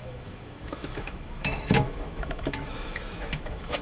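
Handling noise from a plastic LED bulb housing: scattered light clicks and knocks, with a short rustling scrape about two seconds in.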